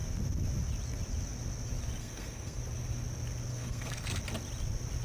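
Steady high-pitched insect drone, with low wind rumble on the microphone. A brief rasping burst sounds about four seconds in.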